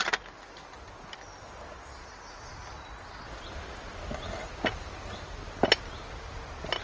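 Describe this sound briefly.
Hands mixing flour and water into a wet bread dough in a glass bowl.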